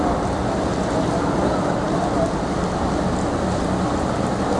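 Steady typhoon rain falling onto a flooded street and its standing floodwater: an even, unbroken hiss of rain.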